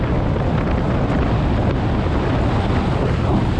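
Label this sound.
wind noise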